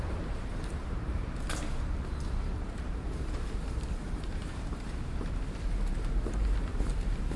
Brussels, Rue Capouillet, résidence Cassiopée
Saint-Gilles, Belgium, September 2011